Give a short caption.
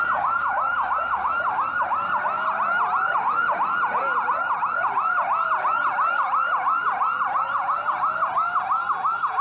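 Two emergency-vehicle sirens sounding at once.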